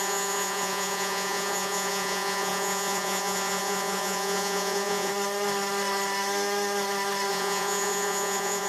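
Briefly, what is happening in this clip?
Hand-held Dremel-type rotary tool with a fine bit running at speed, grinding the black paint coating off the rim of a metal lens adapter.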